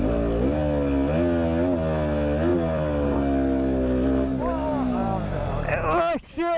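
KTM Duke 125's single-cylinder four-stroke engine running at low revs over a rocky track, its pitch rising and falling with the throttle. It cuts out about five and a half seconds in as the bike tips over, and a voice shouts near the end.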